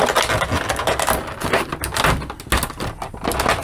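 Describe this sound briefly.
Clear plastic blister tray crinkling, crackling and clicking as an action figure and its accessories are pried out of it by hand.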